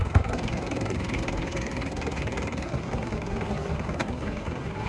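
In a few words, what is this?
tractor engine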